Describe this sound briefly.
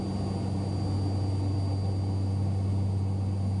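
Steady cabin drone of a turboprop airliner in cruise: a loud, even low hum, with a faint high whine that comes and goes.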